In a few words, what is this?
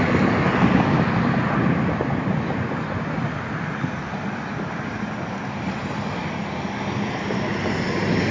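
traffic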